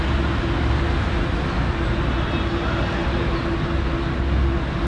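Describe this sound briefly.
Electric tram on the Ramleh line running with a steady whine over a rumble.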